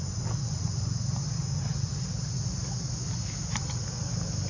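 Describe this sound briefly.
Steady, high-pitched chorus of insects.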